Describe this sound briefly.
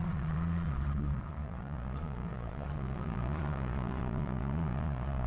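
Road traffic on a highway bridge.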